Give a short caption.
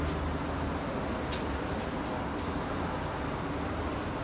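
Passing road traffic.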